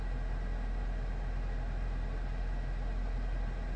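Steady low hum of background room noise, with one faint click just after the start.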